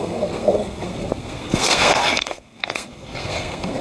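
A short run of sharp clicks and knocks about two seconds in, over a faint steady background noise.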